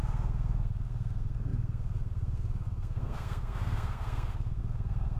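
Motorcycle engine running steadily under way on a rough muddy road, with a rushing noise for about a second midway.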